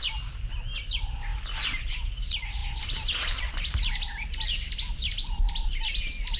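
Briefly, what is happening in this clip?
Outdoor bird chorus: many small birds chirping and whistling in short high notes.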